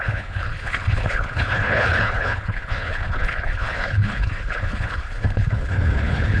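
Water sloshing and splashing around the hulls of a Tornado catamaran, with a few knocks and wind buffeting the microphone; a louder rush of water comes about one and a half seconds in.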